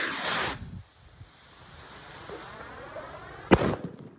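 Firework rockets strapped to a foam toy plane ignite with a loud hissing whoosh lasting under a second, followed by a fainter rushing hiss that swells as the rocket flies off. About three-quarters of the way through, the rocket's charge goes off with a single sharp bang.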